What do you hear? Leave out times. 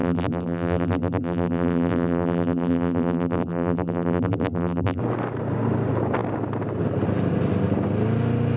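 Snowmobile engine running, heard from on board. Its pitch drops and climbs again a few times as the speed changes, under a steady rush of wind and snow, with a few sharp knocks.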